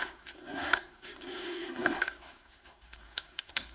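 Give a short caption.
Singer 401A vintage sewing machine stitching in several short runs, its motor speeding up and slowing down.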